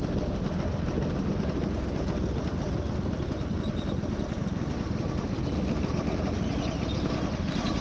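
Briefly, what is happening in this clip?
Go-kart engine running on the throttle, heard from on board the kart.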